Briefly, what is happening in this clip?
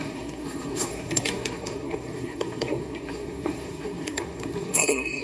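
Tableware clinking while eating: small scattered clicks.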